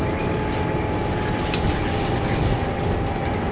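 Scania K320UB bus with ZF Ecomat automatic gearbox heard from inside the cabin on the move: steady low engine and road rumble with a thin steady whine over it. A brief rattle of interior fittings about one and a half seconds in.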